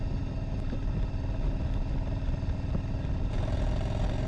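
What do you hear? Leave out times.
Cruiser motorcycle engine under way, ridden with the camera mounted on the bike.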